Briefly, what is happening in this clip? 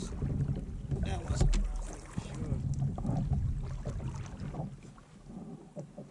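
Double-bladed kayak paddle strokes in the water.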